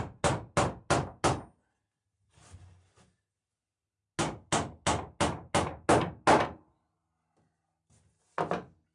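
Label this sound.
hammer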